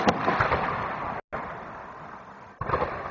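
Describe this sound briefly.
Aerial fireworks display.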